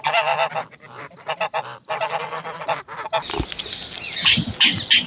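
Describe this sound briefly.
Goose honking.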